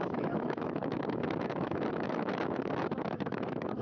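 Steady rushing noise inside an aerial tramway cabin travelling along its cables, with wind on the microphone.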